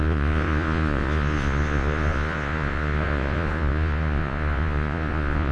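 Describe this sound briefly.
Steady traffic noise from a multi-lane highway, cars and larger vehicles rolling past.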